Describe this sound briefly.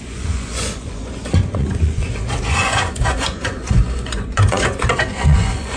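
A dishwasher heating element being worked by hand into its port in the tank: metal scraping and rubbing.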